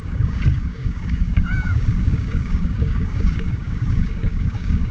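Wind buffeting the microphone, a dense, uneven low rumble, with water sloshing around legs wading through shallow sea water.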